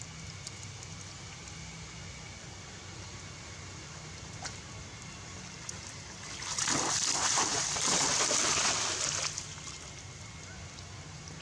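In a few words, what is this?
water splashing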